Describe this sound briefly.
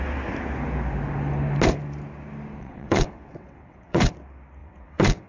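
A hammer striking a smashed smartphone lying on wooden boards.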